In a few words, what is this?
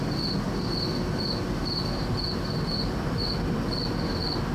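cricket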